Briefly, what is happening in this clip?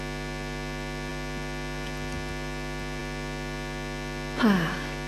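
Steady electrical mains hum through the sound system.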